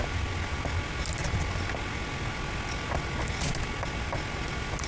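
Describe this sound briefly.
Typing on a computer keyboard and clicking a mouse: scattered, irregular light clicks over a faint steady hum.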